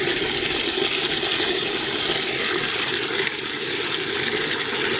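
Water jetting under pressure from a plastic float valve into a half-full bucket, a steady rushing and splashing. It cuts off at the very end as the rising float shuts the valve.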